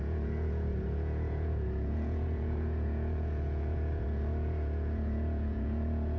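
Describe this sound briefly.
Off-road vehicle engine running at steady throttle.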